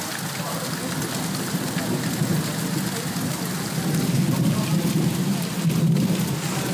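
Thunder rumbling over steady rain from a supercell storm. The rumble swells about halfway through and is loudest about five and a half seconds in.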